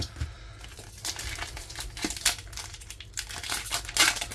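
Foil wrapper of a Pokémon Scarlet & Violet booster pack being handled, a run of small crackles, then torn open across the top, with the loudest ripping about four seconds in.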